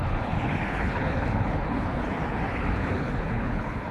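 Road traffic on a town street: the steady rumble of cars driving past, engine and tyre noise with no single sharp event.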